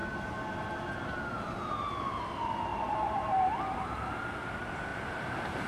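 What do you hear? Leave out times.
Ambulance siren on a slow wail.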